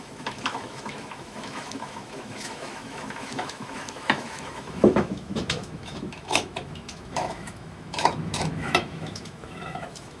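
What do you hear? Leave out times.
Kitchen clatter: utensils clinking and scraping against pots and bowls in irregular bursts with short pauses, with scattered sharp knocks.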